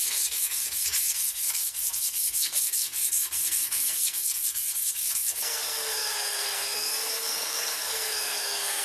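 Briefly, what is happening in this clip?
Abrasive strip sanding a wooden knife handle in quick back-and-forth strokes.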